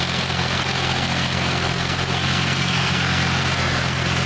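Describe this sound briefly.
John Deere tractor's diesel engine running steadily under load, pulling a rotary tiller through flooded mud. The engine note shifts slightly a couple of times, with a continuous hiss above it.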